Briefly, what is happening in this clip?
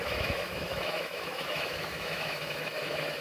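Motorcycle riding along at road speed: a steady rush of wind on the microphone over the engine's drone.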